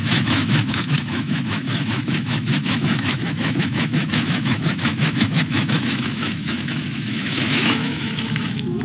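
Hand pruning saw cutting through the woody base of a nandina shrub stem in quick, even back-and-forth strokes. The strokes stop about seven and a half seconds in, once the stem is cut through.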